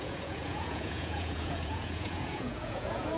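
Toyota Land Cruiser SUVs' engines running at low speed as they drive slowly in, a low rumble that is strongest in the first half.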